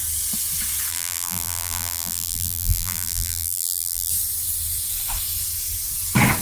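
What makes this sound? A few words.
aerosol can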